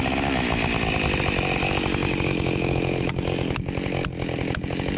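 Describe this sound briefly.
Two-stroke chainsaw running at high revs in a cut, its pitch wavering under load.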